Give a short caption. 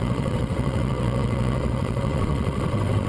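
Custom Harley-Davidson motorcycle's V-twin engine running steadily while riding, heard from a camera mounted on the bike.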